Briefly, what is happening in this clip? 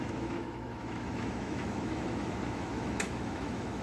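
Vintage room air conditioner running steadily, fan blowing and its Sanyo rotary compressor cooling, smooth and even, with a low hum.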